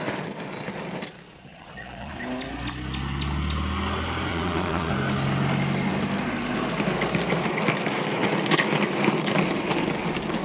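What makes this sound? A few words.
model train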